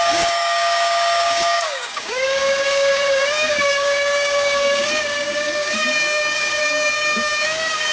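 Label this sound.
table saw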